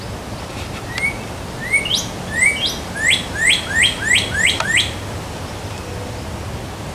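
Northern cardinal singing: one phrase of about eight rising, slurred whistles that come faster toward the end, over a steady background hiss. A single sharp click sounds near the end of the phrase.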